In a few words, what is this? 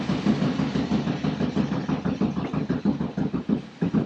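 car engine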